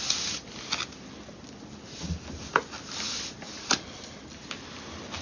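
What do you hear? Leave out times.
Irregular rustling and swishing of a compression stocking's fabric being worked up the leg by hand.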